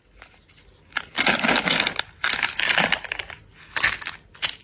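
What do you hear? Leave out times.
Plastic sweet packaging crinkling and rustling as it is handled: Cadbury Gems packets and the wrapped Gems surprise ball. A few light clicks and taps first.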